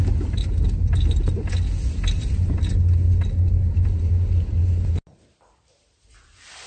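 Car driving slowly on a rough mountain road, heard from inside the cabin: a steady low rumble with scattered clicks and rattles. It cuts off suddenly about four and a half seconds in, leaving a faint steady hiss of outdoor air.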